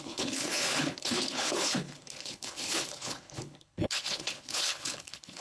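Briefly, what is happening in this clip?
Rustling and crinkling of foam packing blocks and the plastic-wrapped foam sleeve around a laptop as they are pulled out of a cardboard box. It comes in several bouts with short pauses between.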